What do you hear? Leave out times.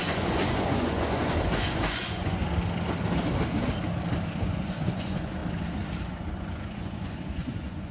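Local passenger train pulling away: wheels clattering over the rail joints and carriages rattling.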